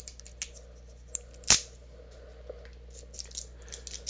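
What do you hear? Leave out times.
Plastic shrink seal being picked and peeled off a hot sauce bottle's cap: scattered crinkles and small clicks.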